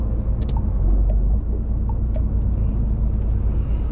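Fishing boat's engine running steadily with a low rumble, with a few brief sharp clicks on top.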